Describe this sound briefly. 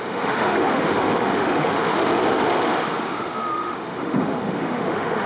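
Small waves washing up and breaking on a sandy beach.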